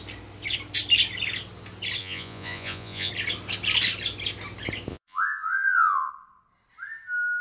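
Kakariki parakeet chattering with quick, rapid chirps and squawks over a steady low hum. About four and a half seconds in, it cuts off suddenly, and a few clean whistled tones follow: two that rise and fall, then one that settles on a held note.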